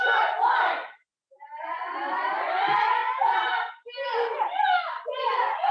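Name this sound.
children shouting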